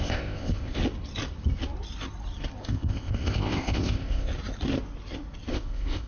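Close-miked eating sounds of a person biting into and chewing a large green molded lotus-shaped food: a dense, loud run of wet clicks and smacks.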